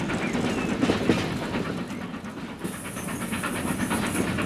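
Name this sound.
train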